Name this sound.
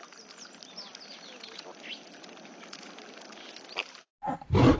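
animal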